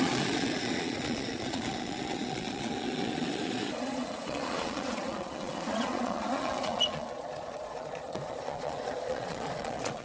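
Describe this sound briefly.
Small electric tracked vehicle running: its 775-size motors and Delrin gear transmission whine steadily, the pitch wavering as the speed changes.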